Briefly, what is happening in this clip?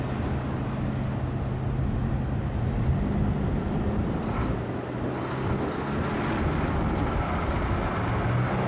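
Loud, steady rumble of a CSX mixed freight train going away from a grade crossing, mixed with road vehicles driving over the crossing as the gates lift.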